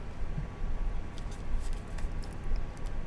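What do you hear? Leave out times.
Trading cards and clear rigid plastic toploaders being handled: irregular clicks, light plastic scrapes and rustles, with dull low thumps of hands against the desk.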